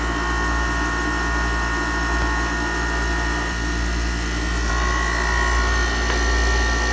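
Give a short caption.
RCA window air conditioner's compressor running on its own, without the fan: a steady hum.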